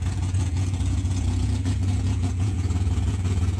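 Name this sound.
car engine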